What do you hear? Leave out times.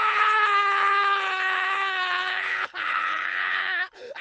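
A man screaming.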